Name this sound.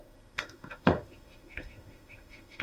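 repair tools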